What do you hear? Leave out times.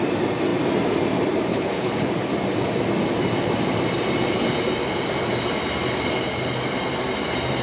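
Wagons of a long diesel-hauled aggregate freight train rolling past at speed: a steady rumble of wheels on rail.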